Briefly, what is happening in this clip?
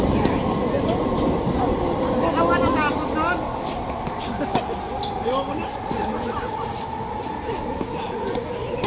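Laughter and scattered chatter from players on outdoor tennis courts, with a few sharp knocks of tennis balls being struck.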